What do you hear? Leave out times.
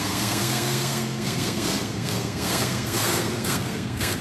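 Monster truck engine revving hard, its pitch rising and falling again and again as the throttle is worked, with a few brief lifts off the throttle.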